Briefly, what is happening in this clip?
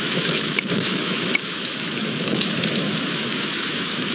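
Heavy rain falling steadily during a thunderstorm, with thunder rumbling low underneath.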